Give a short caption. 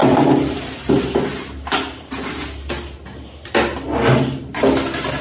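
Cleaning a soapy desktop PC tower's front panel.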